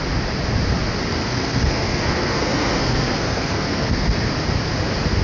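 Steady rush of strong wind, with gusts buffeting the phone's microphone as a rough low rumble.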